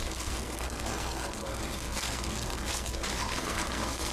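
Hands in thin plastic gloves mixing shredded chicken laab in a stainless steel bowl: a soft, wet squishing and rustling of the plastic gloves. There are a few sharper crinkles around two and three seconds in.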